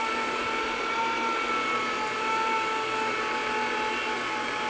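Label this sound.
floor machine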